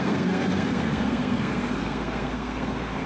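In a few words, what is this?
diesel railcar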